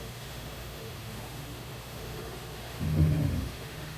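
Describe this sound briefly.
A steady low machine hum, with a handful of short knocks of a knife and hands on a wooden cutting board as flatfish fillet is sliced into sashimi.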